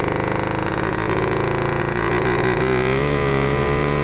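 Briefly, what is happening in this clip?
Small motorcycle engine on a home-built bicycle-frame bike (a "sleep engine") running loud while riding.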